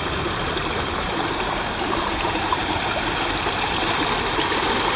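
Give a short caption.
Steady rush of water from a small stepped waterfall spilling into a shallow creek.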